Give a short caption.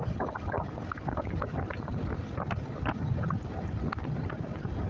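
Wind buffeting the microphone over the running engine and road noise of a Yamaha scooter being ridden along a road, with constant rumble and crackle.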